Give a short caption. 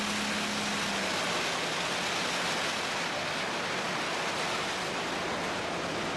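Komatsu HD785-7 haul truck.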